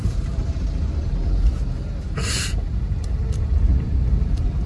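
Low, steady rumble of a car driving slowly in traffic, heard from inside the cabin. A short hiss comes about halfway through.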